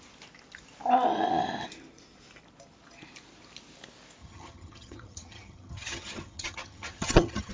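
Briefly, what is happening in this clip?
Mukbang eating sounds: soft chewing of tofu rice and artificial-meat rice, with the clicks and knocks of food, spoon and containers being handled and a few low thumps on the microphone.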